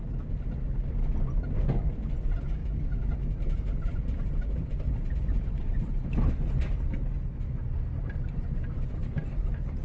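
Car heard from inside the cabin on an unpaved dirt road: steady low engine and tyre rumble with scattered knocks and rattles as it goes over the rough surface.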